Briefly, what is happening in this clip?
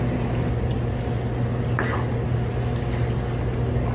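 Wet, squishy kitchen sounds of thick tteokbokki sauce being worked, over a steady machine hum, with a dozen or so sharp clicks and clinks scattered through.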